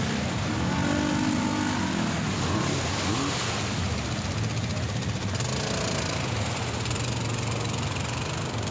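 ATV engine running under load as quad bikes wade through a river, with water churning and splashing around the machines.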